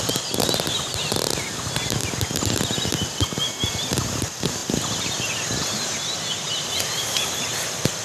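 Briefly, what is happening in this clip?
Outdoor rural ambience with birds chirping in short repeated calls over a steady high background hum.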